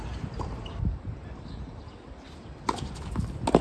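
A few sharp knocks on an outdoor hard tennis court in the last second or so, over low steady background noise.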